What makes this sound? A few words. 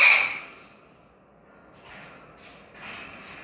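parrot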